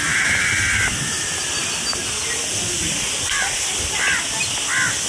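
A crow cawing: a long harsh call at the start, then three short caws in quick succession in the second half, over a steady outdoor hiss.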